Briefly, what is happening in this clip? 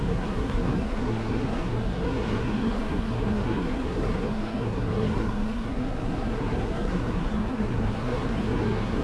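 Motorboat engine running steadily under way, a constant low drone, mixed with the even rush of water and wake along the hull.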